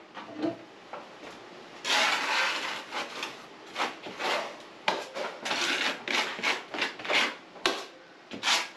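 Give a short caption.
A drywall knife scraping in repeated, irregular strokes, spreading setting-type joint compound (hot mud) over a crack in a plaster ceiling.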